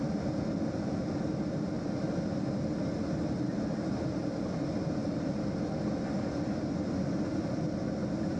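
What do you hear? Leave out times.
Steady cabin noise inside a Boeing 777-200ER on approach: its Rolls-Royce Trent 800 turbofan engines and rushing airflow, heard from a window seat beside the engine.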